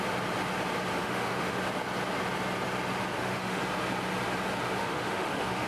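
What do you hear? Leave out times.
Cessna 172's piston engine and propeller droning steadily in flight, heard inside the cabin with the rush of air over the airframe.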